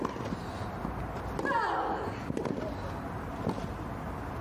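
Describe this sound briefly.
Tennis rally.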